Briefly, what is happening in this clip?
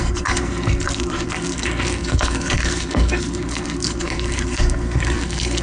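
Thick, wet cake batter with crushed pineapple being folded and stirred with a spatula in a stainless steel mixing bowl: squishing of the batter, with frequent irregular clicks of the spatula against the bowl.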